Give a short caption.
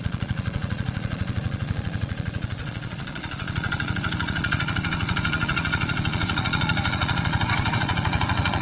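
Quick G1000 two-wheel hand tractor's single-cylinder diesel engine running steadily with a rapid, even firing beat while pulling a plough through paddy mud.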